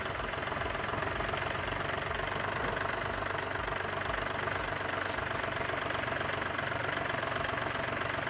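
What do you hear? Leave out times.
Kubota L1-225 small diesel tractor engine running.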